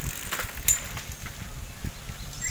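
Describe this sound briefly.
Wind buffeting the microphone and the rumble and rattle of mountain bikes riding over a rough dirt road.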